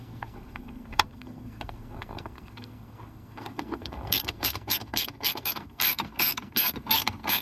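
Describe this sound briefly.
A few scattered plastic clicks as a dash trim panel is pressed into place.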